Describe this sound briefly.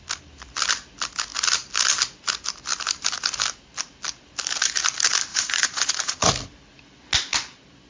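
A GTS2M magnetic stickerless 3x3 speedcube being turned fast during a timed solve: rapid runs of clacking layer turns with short pauses between them.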